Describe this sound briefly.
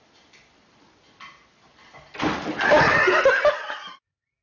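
A wooden chair toppling onto a tile floor, knocked over by a cat perched on its back.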